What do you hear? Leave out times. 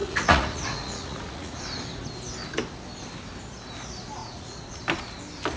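Birds chirping steadily, many short falling notes.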